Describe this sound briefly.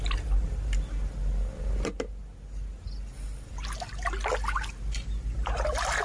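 Shallow muddy stream water splashing and gurgling as a bamboo pole is pushed and stirred through it, in irregular small splashes and drips.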